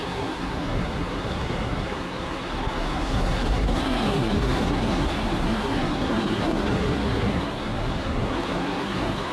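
Sea water washing and rushing past a sailboat under way, with some wind. The wash swells louder about three and a half seconds in for a couple of seconds, then settles.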